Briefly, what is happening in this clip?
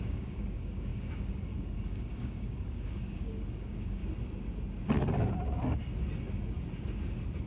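Covered grain hopper cars rolling past on the rails: a steady low rumble of wheels on track.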